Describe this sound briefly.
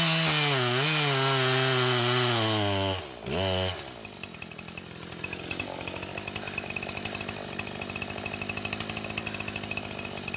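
McCulloch CS50S two-stroke chainsaw cutting through a log at full throttle, its pitch dipping and rising as the chain bogs under load.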